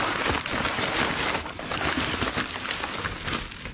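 Brown kraft packing paper crinkling and rustling as it is pulled out of a cardboard box, with the crackle of plastic wrapping as a wrapped part is lifted out; the crinkling eases off near the end.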